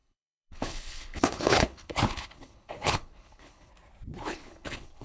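Cardboard shipping box being handled and opened: after a brief silence, a quick run of loud ripping and scraping strokes, then quieter rustling of the cardboard.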